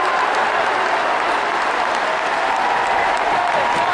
Idrettsveien, Bergen, Norge - Goal!
At the game, the local fotball team (BRANN) scores a goal (at the 40 sec mark. gets loud).
Recorded with a ZOOM H1 right in front of the local supporters at a low gain due to sudden loudnes.
Bergen, Norway, 21 April